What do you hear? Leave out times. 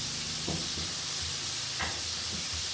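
A kitchen knife clicking now and then against a plate while ingredients are cut by hand into it, a few separate knocks over a steady background hiss.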